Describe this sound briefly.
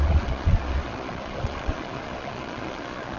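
Rushing water of a mountain stream, a steady hiss.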